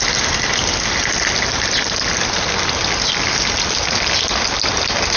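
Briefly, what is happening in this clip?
Water spraying from the handheld nozzle of a NEMO Helio Pressure Shower: a steady hiss with scattered pattering drops as the spray falls on plants and the ground. The stream is running on the pressure from eight foot pumps and is slowly weakening as the tank pressure drops.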